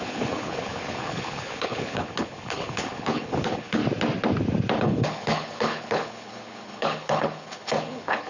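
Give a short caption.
Irregular wooden knocks and taps, some in quick clusters, as pine frame rails and panel pieces are fitted and tapped together on a wooden workbench.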